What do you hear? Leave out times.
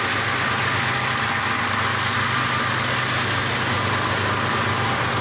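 Freight train rolling past: steady rumble and rattle of cars on the rails, with a few clicks early on. A mid-train pair of diesel locomotives (distributed power) passes.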